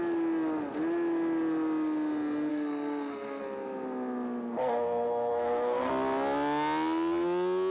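Sport motorcycle's engine heard from an onboard camera, running hard at high revs. Its pitch sinks slowly through the first half, with a brief dip about a second in, then jumps up just before five seconds and climbs steadily as the bike accelerates.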